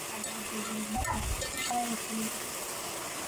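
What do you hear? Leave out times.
Steady sizzling hiss from a pot of biryani cooking on the stove while half-boiled rice is layered over chicken curry with a wire strainer.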